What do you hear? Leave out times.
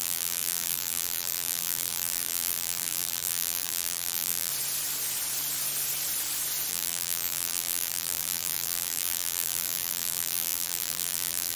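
Steady, unchanging hiss like static, with a low electrical hum underneath.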